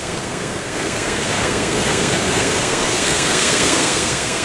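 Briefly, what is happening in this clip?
Sea waves breaking and washing on a beach: a continuous rush of surf that swells and ebbs.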